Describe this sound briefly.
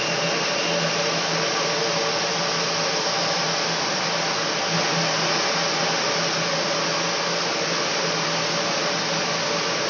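Rows of ring doubling frames running, a loud, steady whirr of many spinning spindles with a constant low hum underneath.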